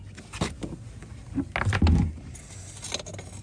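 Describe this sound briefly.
Metal tongs clinking and knocking against loose stones: several sharp clicks.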